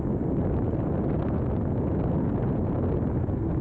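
Loud, steady wind buffeting on the microphone of a GoPro Hero 5 Session action camera, from riding a fat-tire e-bike at speed. It is a dense, low, unbroken rumble with no engine tone or separate knocks.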